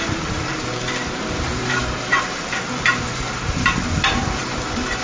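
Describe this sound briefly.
Onion-tomato masala sizzling on a hot stone dosa griddle while a metal perforated spatula stirs and mashes it, scraping the stone with a few sharp taps of metal on stone.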